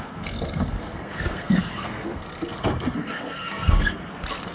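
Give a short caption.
Spinning reel being wound under load as a fish is fought on the rod, a mechanical winding and clicking.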